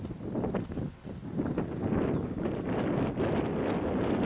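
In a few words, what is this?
wind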